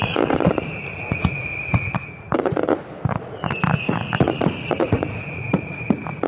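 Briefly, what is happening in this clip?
Fireworks display: rapid bangs and crackle from aerial shells and salutes bursting.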